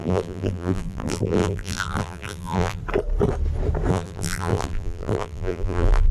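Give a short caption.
Refrozen shaved ice coated in matcha powder being bitten and chewed close to the microphone.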